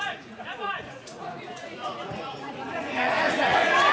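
Several men's voices shouting and chattering at an amateur football match, overlapping one another and getting louder from about three seconds in.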